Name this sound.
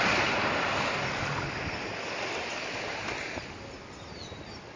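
ocean waves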